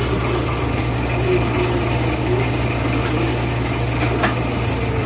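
Steady low hum of a bakery machine's electric motor running, with no change in pitch or level.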